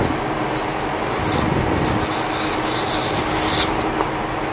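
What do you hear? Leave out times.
A loose 9 mm Dorco 30-degree snap-off cutter blade, held in the fingers, slicing a thin strip off the edge of a sheet of paper: faint, repeated scratchy strokes as the blade cuts through. The blade cuts the paper quite well.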